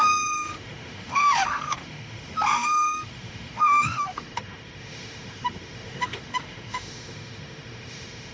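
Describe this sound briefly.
Playground swing squeaking as it goes back and forth.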